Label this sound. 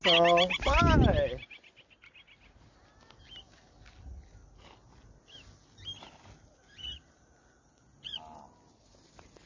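cockatiel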